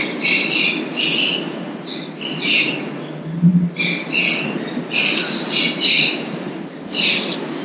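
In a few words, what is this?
bird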